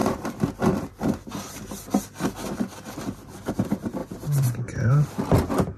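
A paintbrush being worked over a plastic RC truck body shell, brushing on a wet cleaning liquid in a run of irregular rubbing and scraping strokes. A brief low murmured voice comes near the end.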